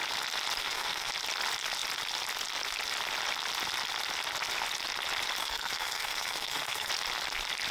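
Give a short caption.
Mackerel tuna pieces in spicy sauce and oil sizzling in a frying pan, a steady dense crackle of many small pops.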